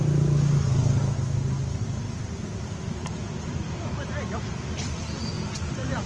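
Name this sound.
engine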